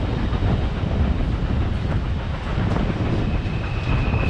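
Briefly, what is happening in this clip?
Passenger train rolling along the track with a steady rumble of steel wheels on rail.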